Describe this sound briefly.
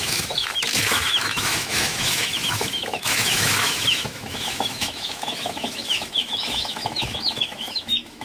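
A box of broiler chicks peeping constantly in a rapid, high chatter, with several brief rustling bursts.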